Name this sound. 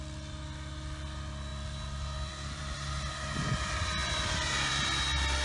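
RC helicopter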